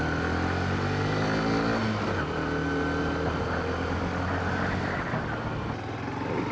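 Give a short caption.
Honda CB125F's single-cylinder four-stroke engine accelerating away from a stop.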